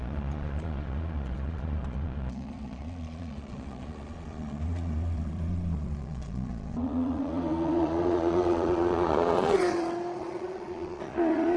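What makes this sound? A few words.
race car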